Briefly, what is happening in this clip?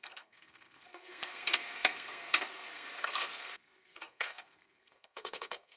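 Pieces of forged steel clinking and knocking as they are handled and set down, in a scattered series of sharp metallic clinks.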